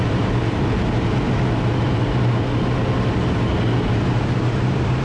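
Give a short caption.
Air Tractor 802 turboprop engine and propeller running at a steady high power setting, heard from inside the cockpit as a loud, even drone.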